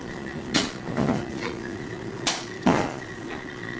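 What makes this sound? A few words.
bakery oven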